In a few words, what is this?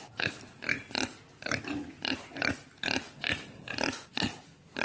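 birds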